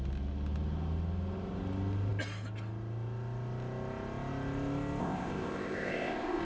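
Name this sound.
car engine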